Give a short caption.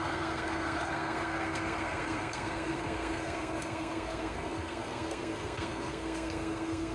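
Steady hubbub of a busy street market with traffic, under a constant low hum.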